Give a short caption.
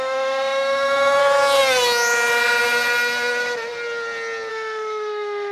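Kawasaki 250 cc inline-four sportbike engine screaming at very high revs as the bike accelerates up through the gears, with two short dips in pitch at the upshifts.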